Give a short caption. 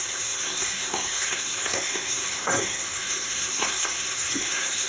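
Onion slices sizzling in oil on a hot electric tabletop griddle: a steady hiss with a few light clicks and taps.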